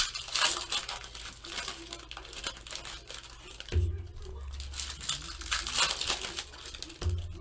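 Foil trading-card pack wrappers being torn open and crinkled by hand, a run of scattered crackles and rustles.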